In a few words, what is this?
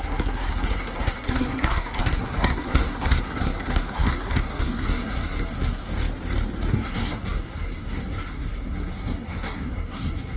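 diesel engine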